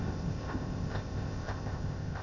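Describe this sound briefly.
Beef steak sizzling as it sears on a hot cooking surface, over a steady low hum.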